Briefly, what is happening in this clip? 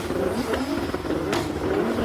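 Nissan GT-Rs revving, with many sharp exhaust pops and bangs: the backfires that shoot flames from their exhausts.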